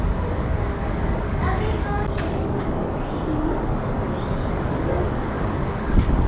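Shopping-mall ambience cutting in abruptly about half a second in: a steady low rumble with faint background voices.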